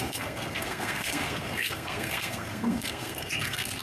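A kitchen knife scraping and cutting a raw potato in short, irregular strokes. Near the end, hands stir cut potato pieces in a steel bowl of water.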